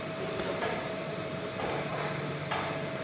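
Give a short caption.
Steady hum of running bakery machinery with a constant whine, broken by a few sharp knocks.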